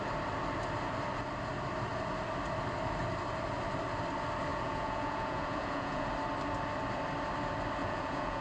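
Steady drone of running industrial machinery, an even rumble and hiss with a few steady whining tones above it and no change throughout.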